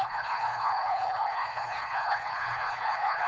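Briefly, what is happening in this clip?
Steady running noise of a Class 201 'Hastings' diesel-electric multiple unit under way, heard from inside its rear cab: an even mix of train noise with a steady low hum underneath and a few faint knocks.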